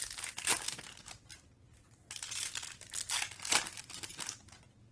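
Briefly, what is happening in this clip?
Foil trading-card packs of 2021 Topps Stadium Club Chrome baseball torn open and crinkled by hand, one pack after another.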